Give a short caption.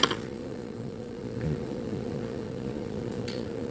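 Hands working a plastic Mini Brands capsule ball and its printed wrappers.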